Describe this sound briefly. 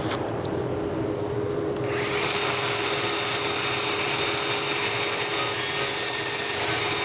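Stick welding arc crackling and hissing steadily while a cap pass is run on a steel plate joint.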